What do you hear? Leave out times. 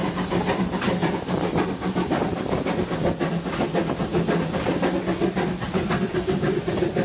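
A passenger coach on a steam-hauled train rolling along the track, heard from inside the car: a loud, steady running noise of wheels and car.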